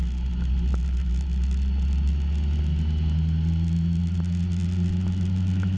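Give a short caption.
2014 BMW S1000RR's inline-four engine running as the bike is ridden at low speed in traffic.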